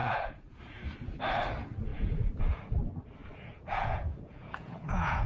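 A climber breathing hard, with a loud, rushing breath roughly every second and low thuds and rumbling underneath.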